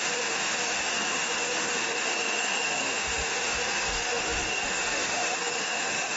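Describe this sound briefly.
Home-made boring tool running steadily, its cutter taking metal out of a Honda Dio scooter crankcase, with a thin high whine over a steady machine noise.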